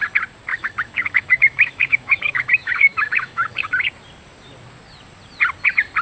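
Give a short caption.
Young yellow-vented bulbul (trucukan) calling in bouts of rapid chattering notes, with short gaps and single brief bursts between them.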